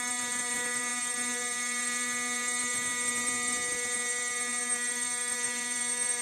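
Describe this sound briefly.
Simplex 4051 24-volt DC fire alarm horn sounding continuously with a loud, steady buzzing tone.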